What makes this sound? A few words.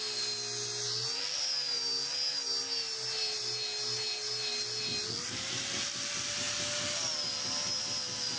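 power tool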